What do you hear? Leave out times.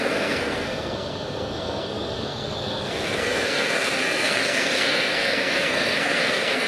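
Gas blowtorch burning steadily with a loud, continuous rushing noise as it heats a pot of scrap lead battery grids.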